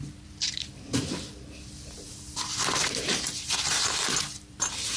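White foam packing sleeve being handled and pulled open, rustling and crinkling in a run of short bursts from about two and a half seconds in, after a quieter start.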